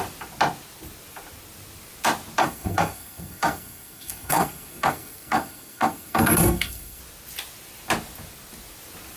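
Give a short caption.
Sharp clicks and knocks in short irregular runs.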